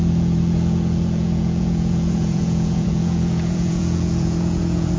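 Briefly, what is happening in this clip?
In-bay automatic car wash equipment running with a steady low hum made of several steady tones, with no spray of water.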